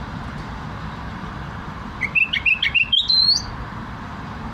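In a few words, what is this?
bulbul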